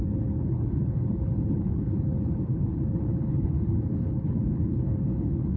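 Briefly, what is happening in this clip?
Cabin noise inside a Boeing 737 MAX 9 airliner in flight: its CFM LEAP-1B engines and the airflow make a loud, steady, deep rumble with a faint steady hum above it.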